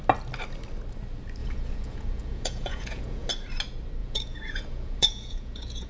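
Sliced apples in juice being tipped and scraped out of a glass mixing bowl into a stoneware baking dish with a metal spoon. There are wet sliding sounds and a run of sharp, ringing clinks of metal and glass.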